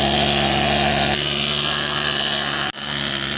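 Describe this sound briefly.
Pneumatic needle scaler hammering against the cast steel turret of a T-54 tank, stripping old paint and primer.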